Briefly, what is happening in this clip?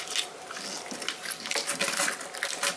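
Clear pink glitter slime packed with plastic alphabet beads being stretched and pressed by hand, giving sticky clicks and crunchy crackles.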